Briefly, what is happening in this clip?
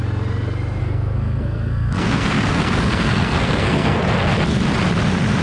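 Can-Am Outlander 1000 quad's V-twin engine running steadily under way, with wind noise on the helmet microphone.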